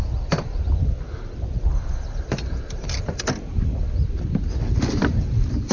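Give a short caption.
Wind rumbling on the microphone, with scattered sharp knocks and rattles as a landing net holding a northern pike is swung aboard a small boat and the fish is handled in the mesh.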